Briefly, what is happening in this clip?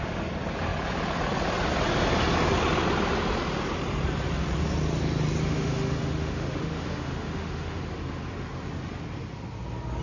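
Cargo trucks and motorbikes passing on a road, their engines rumbling.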